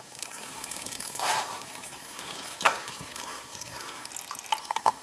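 Engine oil trickling from the opened oil filter housing on the crankcase of a Honda TRX400EX, with one sharp click about three seconds in and a few light taps near the end as the oil filter is handled.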